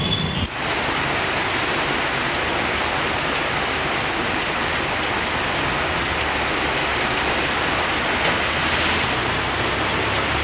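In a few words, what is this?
rain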